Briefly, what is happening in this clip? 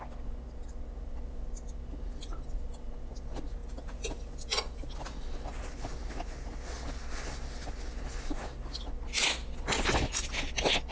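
Eating sounds: a metal fork clicking and scraping in a plastic takeout bowl of bibimbap, with chewing.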